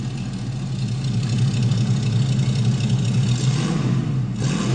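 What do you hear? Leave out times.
Big-block V8 of a 1959 Chevrolet Corvette C1 running with a deep, steady exhaust note.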